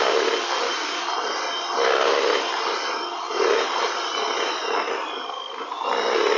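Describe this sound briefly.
Electric hand mixer running steadily, its beaters whisking thick cake batter in a glass bowl.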